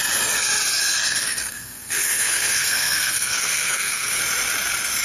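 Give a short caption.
Surgical suction drawing fluid through a perforated suction tube in the incision.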